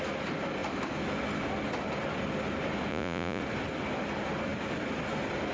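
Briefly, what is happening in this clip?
Passenger train running along the track.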